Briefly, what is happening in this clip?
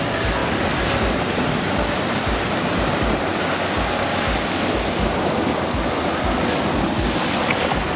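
Shallow surf washing up and running over wet sand at the water's edge, with wind buffeting the microphone.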